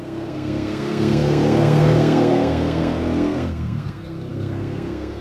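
A motor vehicle's engine passing close by, swelling to a peak about one and a half seconds in, then dropping in pitch and fading.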